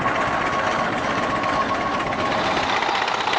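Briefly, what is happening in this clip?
Vintage tractor engines running, cut together. First comes the Aultman-Taylor 30-60's big four-cylinder engine.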